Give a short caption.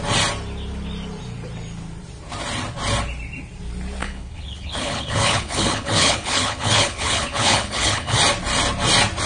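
Hand saw cutting through a bamboo pole in rhythmic back-and-forth strokes.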